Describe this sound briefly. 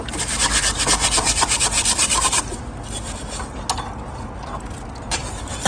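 Gloved hand scrubbing the wet, rusty blade of a hand-forged brush axe (bill hook), rubbing off the rust loosened by electrolysis. The scrubbing comes in bouts of scratchy strokes, with a few sharp knocks.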